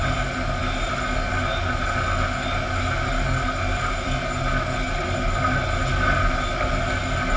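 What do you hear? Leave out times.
Sawmill chain conveyors and line machinery running steadily as they move fence boards along, a continuous mechanical din with a constant low rumble.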